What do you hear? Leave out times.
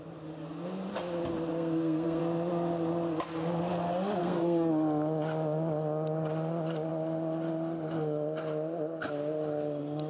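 Fiat Cinquecento rally car's engine held at high revs on a stage.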